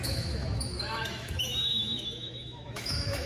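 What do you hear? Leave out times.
A volleyball rally: a ball being struck by players' hands and arms, several sharp thumps echoing in a gymnasium.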